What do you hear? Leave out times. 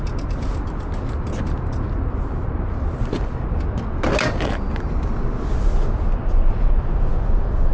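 E-bike rolling slowly over pavement.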